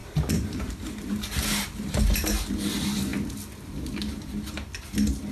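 Hand brayer rolled back and forth over watercolour paper on a gessoed board, pressing the painting down to adhere: soft uneven rolling and rustling with a few light knocks, the loudest about two seconds in.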